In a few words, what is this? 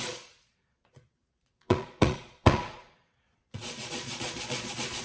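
scrub brush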